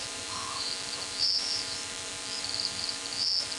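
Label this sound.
cricket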